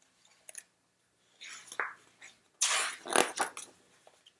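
Paper pages of a picture book being handled and turned, with a few faint clicks and soft rustles, then a louder rustle as the page turns about two and a half seconds in.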